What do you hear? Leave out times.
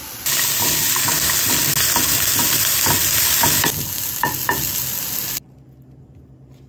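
A run of short kitchen handling sounds: rustling and crinkling of baking paper and plastic wrap, with a few sharp clicks early on and stretches of steady hiss.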